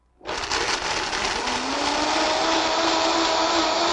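Countertop blender switched on about half a second in and running steadily at high speed, its pitch rising a little as the motor comes up to speed and then holding. It is grinding cashew nuts with vegetable stock into a smooth liquid.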